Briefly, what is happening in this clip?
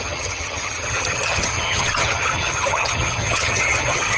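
Forest ambience.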